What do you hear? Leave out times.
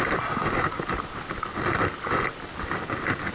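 Irregular splashing and scattered knocks at the water's edge as a hooked catfish is brought in to the shore.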